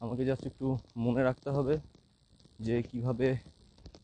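A man talking in two short phrases over a steady, high-pitched insect chorus that continues through the pauses.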